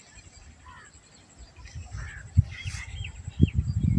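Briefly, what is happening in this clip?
Small birds chirping and singing in bushes and reeds.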